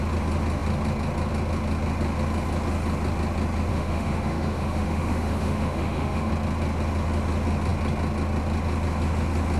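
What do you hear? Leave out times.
Diesel railcar's engine idling steadily while the train stands at a red signal, heard from inside the driver's cab.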